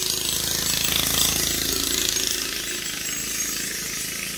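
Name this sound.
engine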